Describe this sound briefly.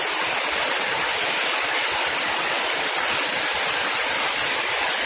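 Waterfall: water spilling over stepped rock terraces in a steady, even rush with no breaks.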